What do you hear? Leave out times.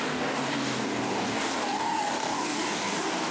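A pack of figure-eight stock cars racing, several engines at once rising and falling in pitch as the drivers accelerate and lift through the turns.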